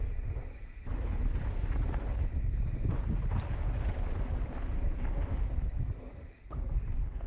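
Wind buffeting the microphone of a camera on a mountain bike descending a dirt jump trail at speed, with the rumble of the tyres on packed dirt. The noise drops away briefly twice, about half a second in and again near the end.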